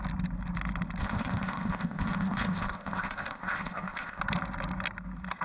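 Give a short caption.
Ride noise from a camera mounted on a mountain bike on a dirt trail: a steady rumble of wind and tyres with frequent rattles and knocks from bumps.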